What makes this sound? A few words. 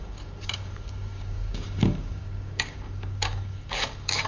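ratchet wrench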